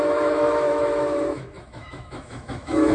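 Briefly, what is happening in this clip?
Steam locomotive whistle on CN 2-6-0 Mogul No. 89 blowing two long blasts, one short and one long.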